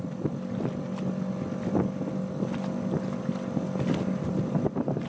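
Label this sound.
boat engine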